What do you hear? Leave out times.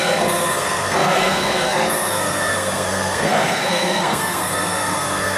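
Dyson V15 cordless stick vacuum running at a steady high whine while its brush head is worked back and forth over a quilted fabric pet mat, lifting cat hair.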